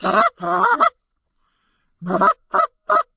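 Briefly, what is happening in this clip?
A hand-held goose call blown in rapid groups of short honks and clucks, with pauses between the groups.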